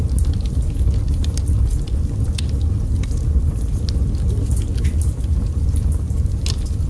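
Wood fire burning in a fireplace: logs crackling, with irregular sharp pops over a steady low rumble of the flames.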